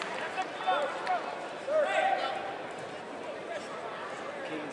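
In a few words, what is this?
buzzer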